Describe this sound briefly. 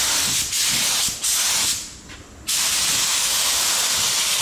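Gravity-feed paint spray gun hissing as it sprays paint onto the truck's bodywork. The steady hiss is broken by many brief pauses.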